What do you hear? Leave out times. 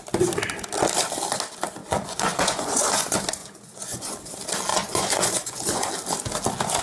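Clear plastic packaging bag crinkling and crackling as it is pulled and torn open by hand, in irregular crackles with a few short pauses.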